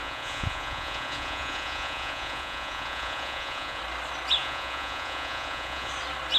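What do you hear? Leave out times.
House sparrow giving scattered single chirps, about eight in all, over a steady background din of trucks and construction machinery.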